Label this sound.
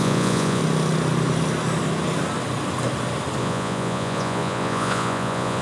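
ambient noise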